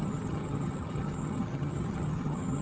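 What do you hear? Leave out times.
Suzuki Jimny on the move: steady engine and road noise.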